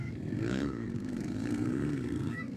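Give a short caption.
Dirt bike engines revving on a motocross track, over a steady engine drone. The pitch rises and falls again and again as the throttle is worked.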